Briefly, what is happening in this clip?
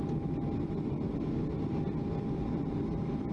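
Cabin noise of a Boeing 737-400 taxiing, its CFM56 turbofan engines running at low taxi power: a loud, steady rumble with a faint steady whine that fades in and out.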